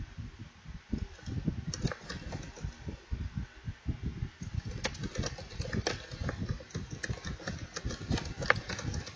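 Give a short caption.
Typing on a computer keyboard: a quick, irregular run of keystrokes with brief pauses between bursts.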